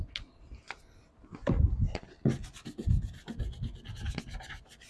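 Hand scrubbing on the mini truck's painted body: a few scattered rubs and knocks, then from about halfway a quick run of back-and-forth strokes.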